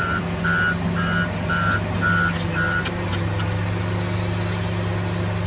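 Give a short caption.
Hitachi Zaxis 470 excavator's diesel engine running steadily as the machine travels on its tracks.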